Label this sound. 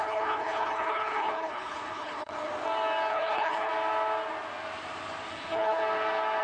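train horn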